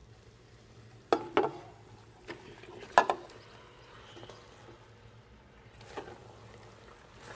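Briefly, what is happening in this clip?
Silicone spatula stirring and scraping a frying onion-and-tomato paste in a stainless steel pot, over a faint sizzle.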